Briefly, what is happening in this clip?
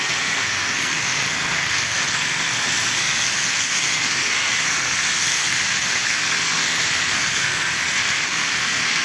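Steady rain and wet-road traffic: a continuous hiss of rain and tyres on a wet street.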